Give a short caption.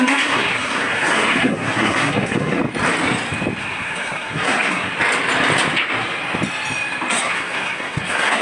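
Long-reach demolition excavator running, with a steady whine.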